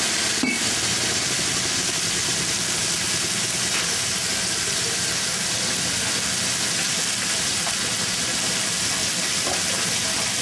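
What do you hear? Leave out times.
Crispy pork sizzling steadily in a hot pan while being stir-fried, with occasional sharp clicks of a spatula against the metal.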